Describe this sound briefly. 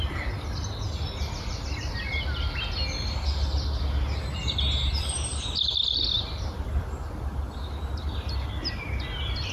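Small birds chirping and warbling on and off, over a steady low rumble.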